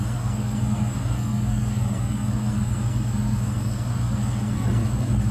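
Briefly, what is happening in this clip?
Steady low machine hum with a faint, even high-pitched whine above it, unchanging throughout.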